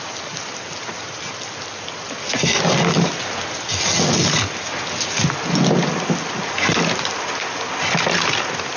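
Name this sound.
rustling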